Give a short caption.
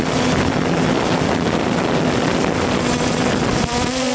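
3DR Solo quadcopter's motors and propellers buzzing steadily, picked up by the camera riding on the drone, with wind rushing over the microphone. The pitch of the buzz shifts a little a few times as the drone adjusts its flight.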